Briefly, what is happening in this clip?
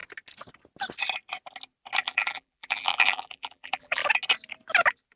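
Irregular clicks, knocks and light rattles of a thin plastic food container and its wet tubing being handled and lifted out of a machine's coolant sump.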